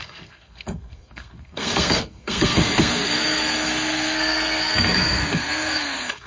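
Cordless drill backing a screw out of the camper's rail. The motor gives a short burst about one and a half seconds in, then runs with a steady whine for nearly four seconds before winding down.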